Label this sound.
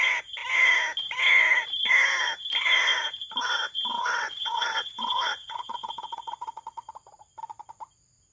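waterhen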